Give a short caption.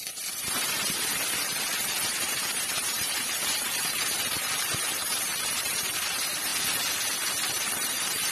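Cauliflower and carrot pieces sizzling in hot oil in a stainless steel pan.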